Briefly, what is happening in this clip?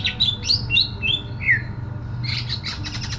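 Caged male green leafbird (cucak ijo) singing: bursts of sharp, rapid high notes.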